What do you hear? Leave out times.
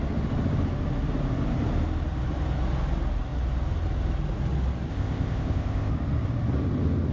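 Adventure motorcycles' engines running steadily at low speed, heard from the rider's own bike with another bike just ahead, inside a rock-walled tunnel.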